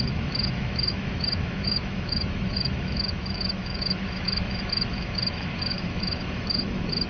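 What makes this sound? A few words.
crickets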